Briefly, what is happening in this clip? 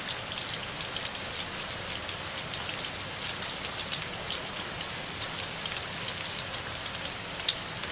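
Steady rain falling: a fine, even patter of many drops, with a few louder single drops standing out now and then.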